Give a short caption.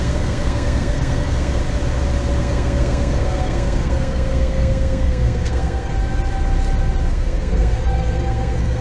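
A trawler yacht's twin inboard engines running steadily at slow cruising speed: a low rumble, with a thin higher tone above it that drifts slightly in pitch.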